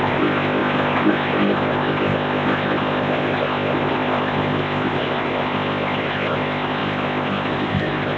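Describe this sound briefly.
Steady, loud rushing of wind over a mobile phone's microphone, with a faint hum beneath it.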